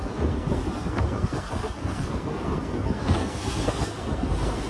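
Small open motorboat under way at sea: wind on the microphone and water rushing and splashing along the hull, with brief louder splashes of spray.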